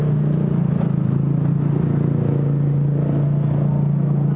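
An engine running steadily at one speed, giving a low, even hum.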